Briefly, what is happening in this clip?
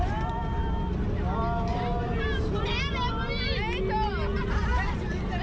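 Many voices talking, laughing and calling out at once inside a crowded bus, over the steady low rumble of the moving bus.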